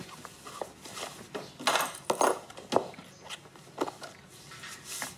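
Rustling and light knocks of things being handled and set down, with a cluster of louder rustles between about one and a half and three seconds in.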